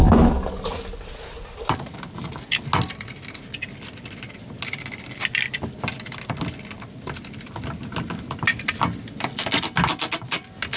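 Metallic jangling and clicking: a few thumps at first, then scattered clicks that thicken into a regular rattle of short jangles, about two a second, near the end.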